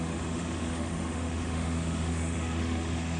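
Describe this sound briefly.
Kubota rice combine harvester's engine running steadily under load as it harvests, a continuous low hum.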